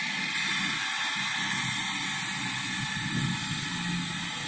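Steady hiss of background noise, with no distinct event.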